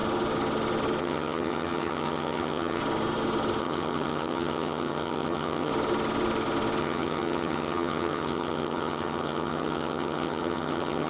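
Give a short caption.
8 mm film projector running steadily, its motor and film-advance mechanism giving an even mechanical whir with a constant pitch.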